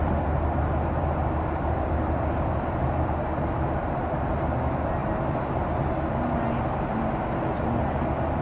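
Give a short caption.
Steady airliner cabin noise in flight: the constant drone of the jet engines and airflow, with a strong low hum. Indistinct voices can be heard faintly at times.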